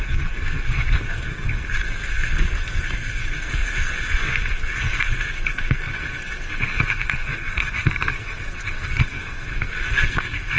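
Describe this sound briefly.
A full-suspension 27.5-inch mountain bike rolling over a rough grass and dirt trail: steady tyre and drivetrain rumble with wind on the microphone, and frequent short rattles and knocks as the bike goes over bumps.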